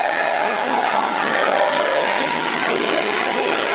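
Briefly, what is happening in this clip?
Many overlapping voices of spectators and coaches talking and calling out in a large hall.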